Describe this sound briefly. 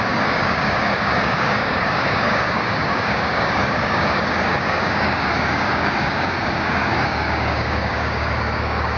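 Steady rushing of a flooded, fast-flowing river swollen by heavy rain.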